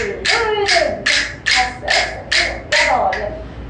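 Wooden rhythm sticks struck in a steady beat: about nine sharp clacks, a little over two a second, with a woman's voice between the strikes.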